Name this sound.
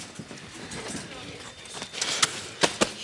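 stage movement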